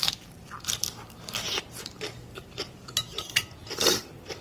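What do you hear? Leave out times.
A person chewing and biting food close to the microphone, a home-cooked plate of salad lettuce, tomato and fried pork chop.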